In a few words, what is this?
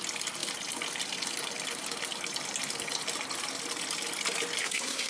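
fountain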